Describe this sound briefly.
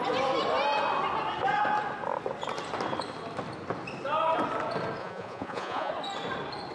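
Sounds of an indoor floorball game: players calling and shouting to each other across the court, with sharp clicks and knocks of sticks and ball on the court.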